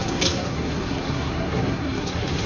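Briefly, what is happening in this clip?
Water spraying steadily from a handheld shower hose onto a wet cat's fur.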